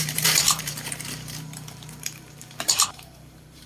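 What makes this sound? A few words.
plastic wrapping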